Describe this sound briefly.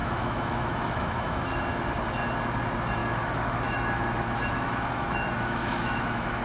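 MBTA diesel commuter train approaching slowly.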